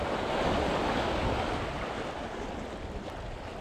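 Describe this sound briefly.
Wind rumbling on the microphone over the wash of sea waves at the shore.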